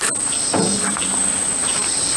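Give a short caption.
Steady high-pitched drone of insects calling, with a few sharp clicks and knocks scattered through it.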